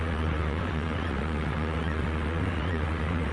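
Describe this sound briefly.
A tour catamaran's engines droning low and steady as it motors slowly past.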